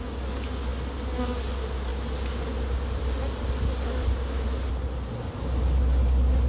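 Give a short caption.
Honeybees buzzing in a steady hum over an open hive, stirred up as a brood frame is brushed clear of them with a bee brush.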